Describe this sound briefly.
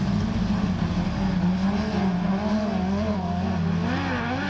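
Several single-seater autograss buggies racing on a dirt track, their engines revving up and down continuously as they lap and overlap one another.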